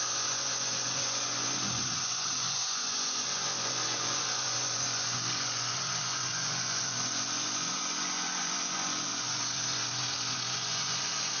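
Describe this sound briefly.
DongCheng electric jigsaw running steadily, its reciprocating blade cutting a curved line through a wooden board.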